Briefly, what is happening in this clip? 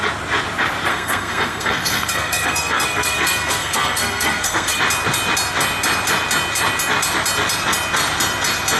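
CNJ 113, a 0-6-0 anthracite-burning steam locomotive, working with a rhythmic beat over a steady hiss of steam.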